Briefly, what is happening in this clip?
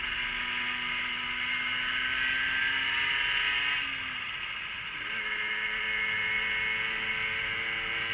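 Yamaha 50cc motorcycle engine running at low speed.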